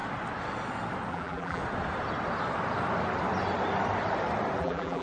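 Road traffic on a busy town main street: a steady wash of tyre and engine noise that swells as a vehicle passes, loudest about four seconds in.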